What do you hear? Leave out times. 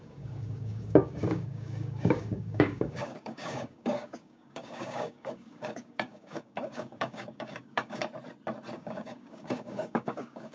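Old wooden hand plane shaving a length of lumber by hand.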